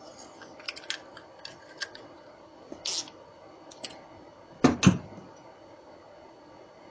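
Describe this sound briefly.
Steel bush parts (a sleeve, cup washers and a bolt) clinking and knocking as they are handled and fitted together by hand.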